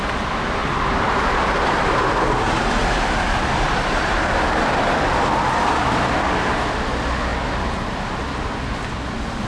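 Road traffic: cars passing on the road beside the pavement, swelling twice, about one and a half and four and a half seconds in, over a steady low rumble.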